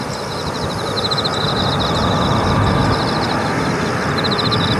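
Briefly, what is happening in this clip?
Airbus A321-200 airliner on final approach, its jet engine noise a low rumble growing steadily louder as it comes nearer. A high, rapid chirping trill repeats in short bursts throughout.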